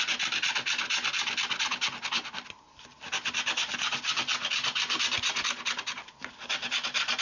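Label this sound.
scratch-off ticket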